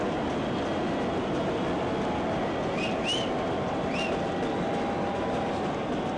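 Large stadium crowd making a loud, steady din, with a few short shrill whistles near the middle.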